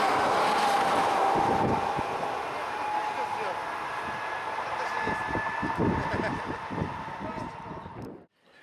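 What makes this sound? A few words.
train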